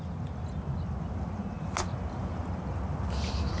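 A putter strikes a golf ball once, a single sharp click about two seconds in, on a short putt. A steady low rumble runs underneath.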